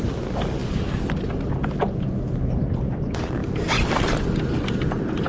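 Steady rumble of wind on the microphone over water lapping against a kayak hull, with scattered light clicks and small splashes, a cluster of them about three to four seconds in.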